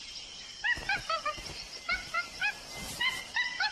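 White-faced capuchin monkey calling: a series of short, high squeaky chirps in small clusters that start about a second in.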